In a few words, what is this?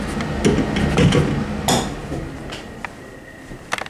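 exhaust fan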